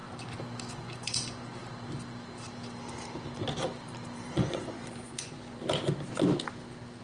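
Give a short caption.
Irregular clicks and taps of small metal parts and an Allen key being handled against a paintball marker's frame, scattered through with several sharper knocks, over a faint steady hum.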